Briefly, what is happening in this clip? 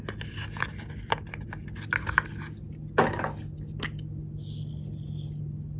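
Hands handling small plastic containers.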